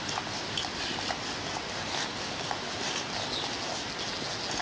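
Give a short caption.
West Highland White Terrier eating blueberry yoghurt: a steady run of small licking and smacking clicks.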